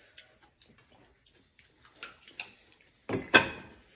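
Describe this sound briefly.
Eating at a table: chopsticks and utensils clicking and tapping against bowls and plates in irregular short clicks.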